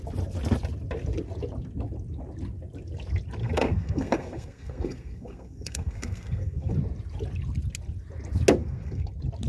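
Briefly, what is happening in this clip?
Small waves lapping against the side of an aluminium boat, with wind rumbling on the microphone and a few sharp knocks now and then.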